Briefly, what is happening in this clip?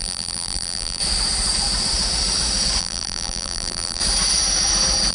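Passenger train hauled by a diesel locomotive approaching on a curve: a steady engine and rolling rumble that grows slowly louder, with a high, steady wheel squeal.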